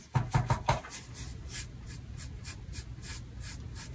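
Stippler brush pouncing acrylic paint onto a painted board: faint, quick dabs at about four a second, a few louder ones in the first second.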